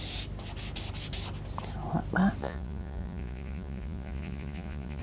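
Pastel pencil scratching and rubbing on black sketchbook paper in short strokes, with a quicker run of fine strokes near the end.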